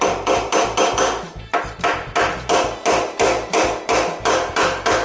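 Hammer tapping small drive rivets (hammer-drive screws) through a nameplate into a motorcycle frame: a steady run of light metal-on-metal blows, about three to four a second, each with a short ring, pausing briefly about one and a half seconds in. The rivets are made to spread as they are driven so they hold in their holes.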